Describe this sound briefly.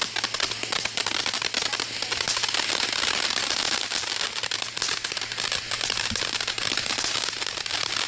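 Ground fountain firework spraying sparks.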